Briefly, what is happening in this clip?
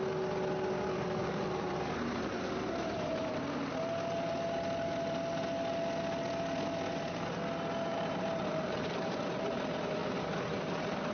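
Ford 5610S tractor's diesel engine running steadily under load while it pulls a box blade over gravel; the engine note shifts in pitch a few times as the speed changes.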